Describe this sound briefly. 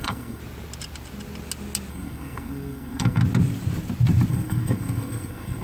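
Hand Phillips screwdriver driving screws into a car dashboard's center stack: scattered small clicks and scrapes of metal on plastic, with a few sharper knocks.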